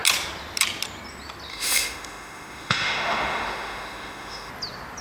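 Two sharp cracks about half a second apart from a handgun being fired, then a fainter bang with a trailing echo about three seconds in. A small bird calls throughout with short falling chirps repeated several times a second.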